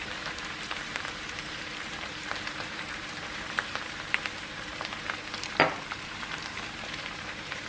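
Grated potato, bacon and onions frying in a pan: a steady sizzle with many small crackles and pops, over a faint steady hum. One louder knock about five and a half seconds in.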